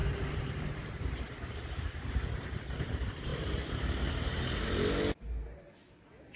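Rumble of motor traffic with a vehicle engine rising in pitch just before the sound cuts off abruptly, about five and a half seconds in. Quiet outdoor ambience with a few short bird chirps follows.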